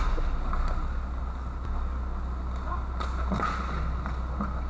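Inline hockey play on a plastic tiled rink floor: a few sharp clacks of sticks, puck and skates over a steady low hum, the loudest about three and a half seconds in.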